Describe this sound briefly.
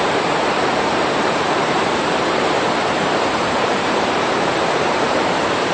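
Steady rushing noise of running water, even and unchanging throughout, with no monkey calls standing out.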